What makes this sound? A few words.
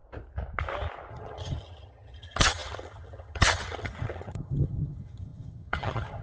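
shotgun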